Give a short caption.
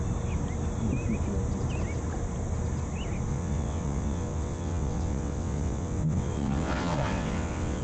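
Water moving against the side of an aluminium fishing boat while a large catfish is held in the water for release, over a steady low rumble, with a few sharp knocks on the boat.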